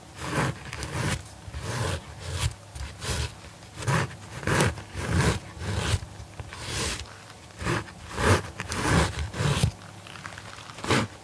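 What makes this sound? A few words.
face mask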